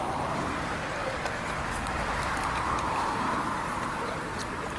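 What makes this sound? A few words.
chewing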